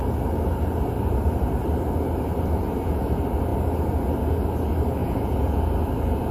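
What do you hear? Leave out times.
Steady low rumble with no clear pitch.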